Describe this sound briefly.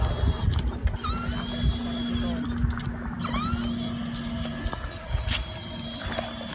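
Small plastic three-wheeled kick scooter rolling over a concrete sidewalk, a low rumble with occasional clicks.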